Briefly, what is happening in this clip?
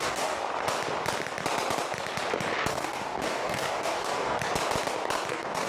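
Aerial fireworks going off in a dense, unbroken barrage: rapid overlapping pops, launches and crackling bursts with no pauses.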